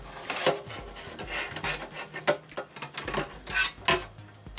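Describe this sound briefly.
Sheet-metal hard-drive cage and computer case parts clinking and knocking as they are handled, with the rustle and click of power-supply cables and plastic connectors, in irregular sharp knocks.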